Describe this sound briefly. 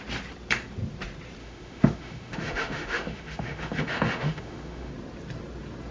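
Chinese cleaver cutting beef into chunks on a camphor-wood cutting board.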